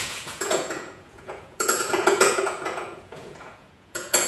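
Clinking and rattling of metal and plastic windscreen-bracket parts being handled and fitted to a scooter's handlebars, in three short bouts, the loudest in the middle and a brief knock near the end.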